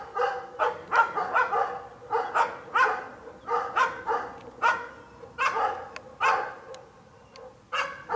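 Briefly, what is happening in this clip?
A dog barking in short runs of two to four barks.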